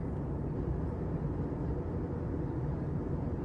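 Steady, deep rushing noise inside an airliner cabin in flight, from the engines and the air streaming past the fuselage, even and unchanging.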